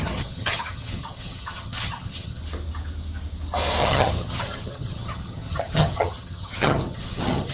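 Mangalița pigs grunting and snuffling as they root and eat in straw and feed, with irregular crackles and rustles of straw and a few short pitched grunts near the end.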